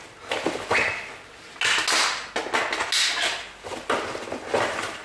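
Airsoft AK magazine change by hand: a scatter of sharp plastic and metal clicks and knocks, with rustling of the chest-rig pouch, as the empty magazine comes out and a fresh one is drawn.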